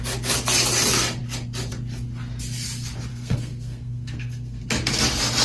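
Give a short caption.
A small blade slicing through packing tape on a cardboard box, scratchy scraping in stretches.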